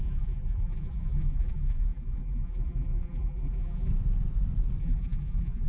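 Steady low rumble of a 2022 Mitsubishi Xpander's engine and tyres inside the cabin, the CVT held in Ds while the car climbs a long hill.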